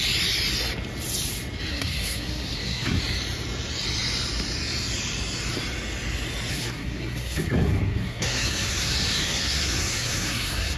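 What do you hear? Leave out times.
Hands and a small hand-held vinyl cutter sliding and rubbing over a sheet of vinyl wrap on its paper backing, a rustling hiss that comes and goes.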